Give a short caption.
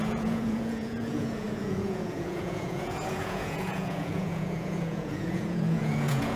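Electric motors of 1/24-scale slot cars whining as they lap the track, their pitch rising and falling as the cars speed up and slow down, with a few sharp clicks.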